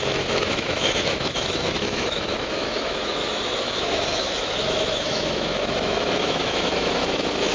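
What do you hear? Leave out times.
Rental go-kart's petrol engine running hard through a lap, its pitch rising and falling as the throttle is lifted into corners and opened out of them.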